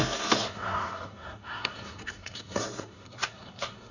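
Shell of a large cooked crab cracking as it is broken apart by hand: a cluster of sharp cracks at the start, then scattered fainter snaps and clicks as the meat is pulled out.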